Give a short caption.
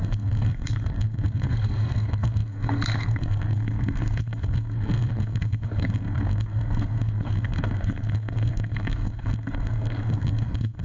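Cyclocross bike ridden fast over grass and dirt, making a steady rumble with wind on the bike-mounted microphone. Scattered clicks and knocks come from the bike rattling over rough ground.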